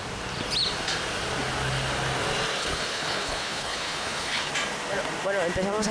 Soundscapes > Urban
20251114 PlacaAllende Birds Cars Humans Complex
Urban Ambience Recording in collab with Coves del Cimany High School, Barcelona, November 2026. Using a Zoom H-1 Recorder.
Birds, Cars